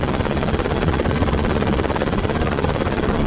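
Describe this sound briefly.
Helicopter rotor and engine noise, a loud steady fast chopping over a dense roar.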